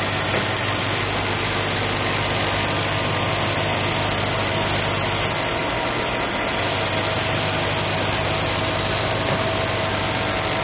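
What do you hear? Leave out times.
Steady drone of nail-factory machinery running.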